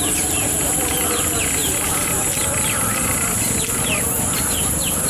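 Outdoor field ambience: a steady high-pitched insect drone, with many short falling chirps repeating a few times a second over a low rumble.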